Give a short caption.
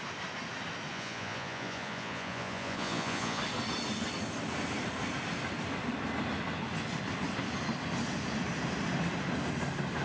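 Florida East Coast Railway intermodal freight train rolling past, its double-stack container well cars making a steady noise of steel wheels on the rails.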